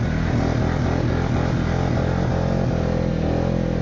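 Polaris Sportsman ATV engine held at high, steady revs as the quad strains through deep snow.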